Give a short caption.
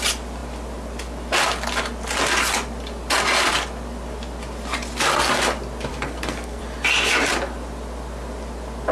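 Paper, card and tissue paper rustling and being shifted around inside a stationery box. The handling comes in short bursts separated by quiet pauses.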